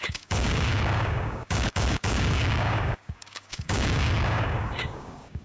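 Two loud claps of thunder, each starting abruptly and rumbling off over about two seconds, loud enough to overload the recording.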